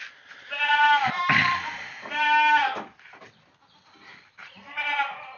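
Boer goats bleating during mating: three bleats, two long ones about a second and two seconds in and a shorter one near the end, with a short breathy rasp between the first two.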